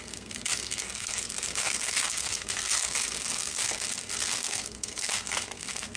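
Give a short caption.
Small plastic bags of diamond-painting drills crinkling and crackling in the hands as someone tries to open them.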